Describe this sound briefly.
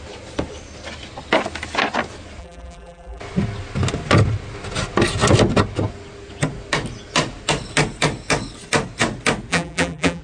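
Claw hammer driving nails into wooden planks.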